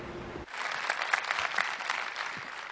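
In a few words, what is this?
applause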